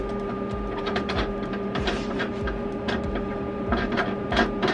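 Irregular clicks and scrapes of hands pulling out packing pieces inside a Glowforge Pro laser cutter, busiest near the end, over a steady hum.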